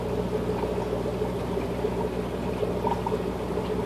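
Aquarium filter running: a steady trickle of water with a low, even hum underneath.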